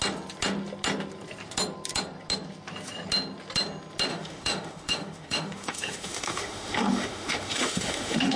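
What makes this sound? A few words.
hammer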